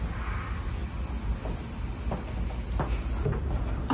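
Thin stream of tap water from a kitchen faucet running into a spray bottle, with a few faint clicks in the second half.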